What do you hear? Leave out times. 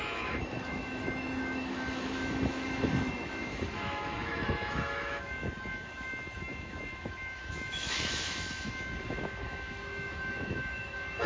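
Amtrak Pacific Surfliner passenger train rumbling along the rails as it approaches.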